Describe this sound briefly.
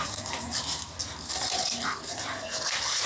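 Newborn pitbull puppies nursing from their mother.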